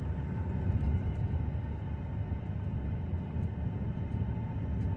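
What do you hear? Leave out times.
Road and engine rumble heard from inside a 2012 Chevy Cruze while driving.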